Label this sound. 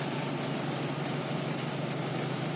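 vehicle engine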